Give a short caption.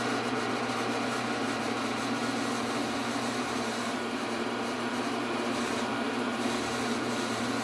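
A large geared-head metal lathe starting and running, its motor and headstock gears making a steady mechanical whine.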